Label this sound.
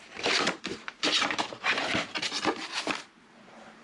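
packaging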